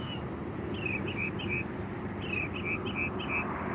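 A small bird chirping in quick runs of short falling notes, four or five to a run, over a steady low rumble of road traffic.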